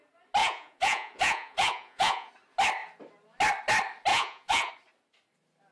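Small long-haired dog barking repeatedly at a cat hiding in a cat-tree house: quick, sharp barks, two or three a second, stopping about four and a half seconds in.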